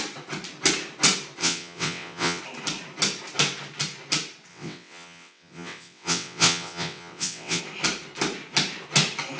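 A hand scraper jabbed again and again into old linoleum floor tiles, chipping them up: sharp scraping strikes about two to three a second, with a break of about a second midway.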